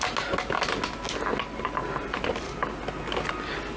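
A rapid run of light clicks and taps, thickest in the first second or two, then sparser.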